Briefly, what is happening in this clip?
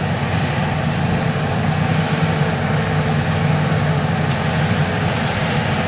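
Hitachi EX200 hydraulic excavator's diesel engine running steadily under working load as it digs and swings.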